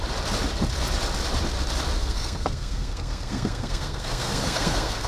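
Heavy rain pelting a vehicle's roof and windshield, heard from inside the car, with scattered drops ticking and a steady low rumble underneath.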